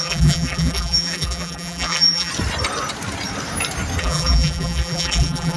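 Bike rolling along a concrete sidewalk: a low, uneven rumble with irregular clicks and knocks, and a short high chirp every second or two.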